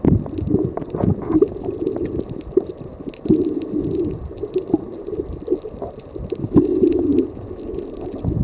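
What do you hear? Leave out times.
Muffled underwater sound picked up by a submerged camera.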